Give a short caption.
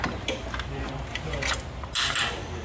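Parts of a NuPak 300 filler's lower plunger assembly being handled as a plunger head is taken off: a few light clicks and knocks.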